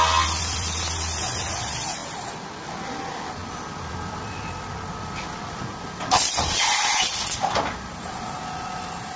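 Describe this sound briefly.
CNC vertical mill cutting aluminium under flood coolant: a steady hiss over a low hum.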